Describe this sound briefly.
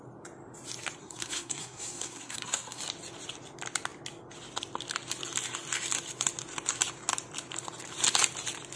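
Grilled parchment-paper wrapper being peeled open by hand from a fish cake.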